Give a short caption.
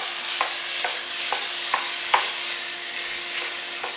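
Ground beef and chopped onion sizzling as they brown in a nonstick skillet.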